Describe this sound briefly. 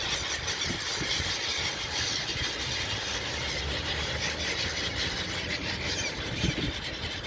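A large flock of gulls calling all at once.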